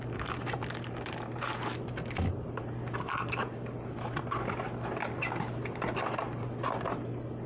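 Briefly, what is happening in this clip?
Hands opening a baseball card hanger box.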